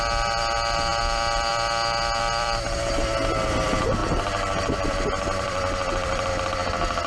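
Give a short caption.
YD100 motorized bicycle engine running at a steady cruising speed, with wind noise underneath.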